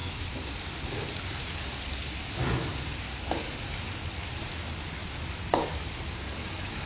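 Onions, garlic, ginger and tomato sizzling in hot oil in a stainless steel wok as curry powder is stirred in with a metal ladle. The ladle knocks against the wok a few times, most sharply about five and a half seconds in.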